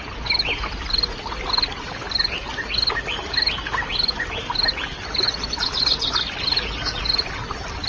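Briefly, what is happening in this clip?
Wild birds singing over a steady rush of running water.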